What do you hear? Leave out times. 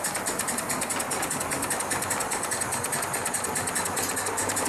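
Gas-fired live-steam model tank locomotive running fast along its track: a rapid, even rhythm of exhaust beats mixed with the clatter of its wheels and motion.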